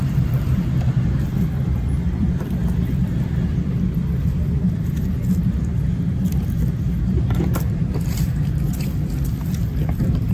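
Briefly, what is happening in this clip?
A steady low rumble.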